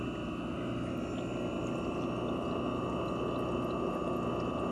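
Aquarium filter running: a steady trickle of moving water with a constant hum.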